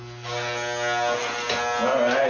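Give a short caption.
Corded electric hair clippers with a number-three guard buzzing steadily as they cut hair.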